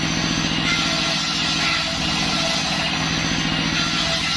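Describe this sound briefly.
Single-cylinder stationary diesel engine running steadily, driving a table circular saw as it rips waru-wood boards.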